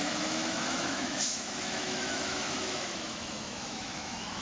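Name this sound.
siren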